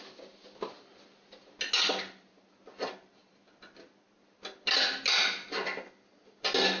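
Metal hooks of elastic bungee cords clanking against the painted steel frame of a ski-simulator platform as the cords are hooked on. Several separate clanks, the loudest cluster about four and a half seconds in, the last leaving a short metallic ring.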